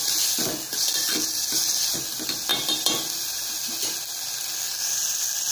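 Chopped tomatoes, onion and green chillies sizzling as they fry in oil in an aluminium pot, with a metal spoon stirring and scraping against the pot through roughly the first half. After that, only the steady sizzle.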